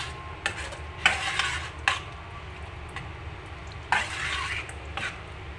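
Metal spoon stirring a thick mixture of yogurt, cooked apple and coconut paste in a metal pan. It makes short wet scraping strokes, with now and then a clink of the spoon against the pan.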